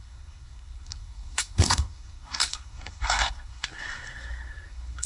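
Crinkling of a wrapped bonbon's candy wrapper being handled: a few sharp crackles, the loudest about one and a half seconds in, and a short rustle about halfway through.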